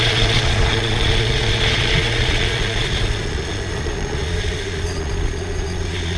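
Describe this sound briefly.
Sport motorcycle engine running while riding.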